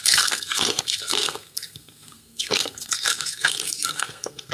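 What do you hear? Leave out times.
Close-miked biting and chewing of brittle spun-sugar angel-hair candy.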